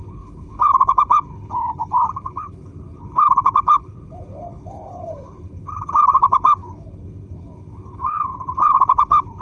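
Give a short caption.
Zebra dove (perkutut) cooing.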